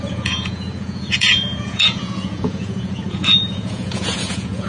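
A screwdriver clinking against the steel crankshaft and the aluminium engine block, about four sharp metal clinks with a short ring, as the crankshaft is levered to check its end play (thrust clearance). A steady low hum runs underneath.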